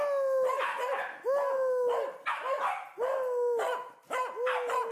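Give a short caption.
Pembroke Welsh corgi barking.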